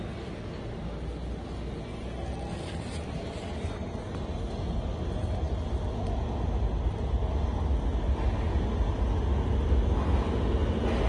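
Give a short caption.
New York City subway train rumbling through the station.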